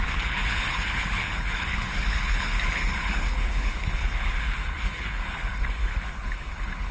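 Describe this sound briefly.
Snowboard sliding down a groomed run, its base and edges scraping and hissing over the snow, with wind rumbling on the microphone.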